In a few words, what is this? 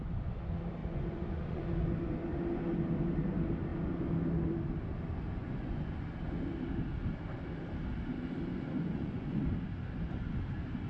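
freight train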